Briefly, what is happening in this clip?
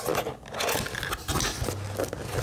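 Hands handling plastic and cardboard: scattered knocks and scrapes as a small plastic fan and its cardboard box are moved and opened.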